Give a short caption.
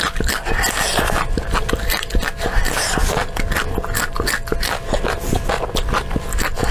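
Close-miked chewing and crunching of raw red chili peppers, a dense run of crisp, wet crackles that goes on without pause.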